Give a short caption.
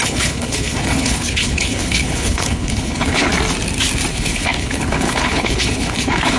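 Small plastic wheels of a rolling cooler rattling steadily over concrete pavement as it is pulled along.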